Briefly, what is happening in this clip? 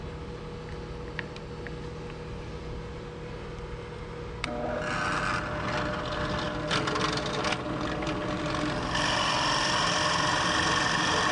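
Ryobi drill press running with a 3/4-inch bit, its motor humming steadily.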